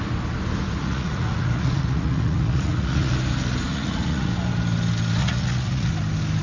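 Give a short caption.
Road traffic: motor vehicle engines running and passing.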